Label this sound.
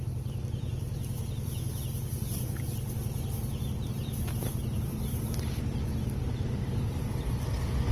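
engine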